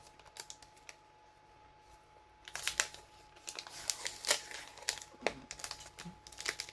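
Hands handling plastic packaging: irregular light clicks and taps, sparse at first and coming thick and fast from about two seconds in, as the wrapping is worked at to get it open.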